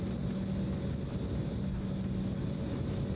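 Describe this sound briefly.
Cabin noise of an Embraer E190 taxiing: the steady drone of its GE CF34-10E turbofans at taxi power, a low hum that swells gently and regularly, with a faint high whine over it.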